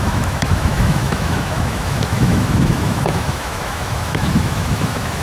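A football being kicked and struck on a grass pitch: several sharp, short knocks a second or more apart, over steady wind rumbling on the microphone.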